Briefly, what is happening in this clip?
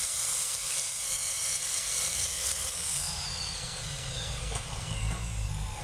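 Angle grinder cutting into a metal exhaust pipe, a high whine over harsh grinding noise.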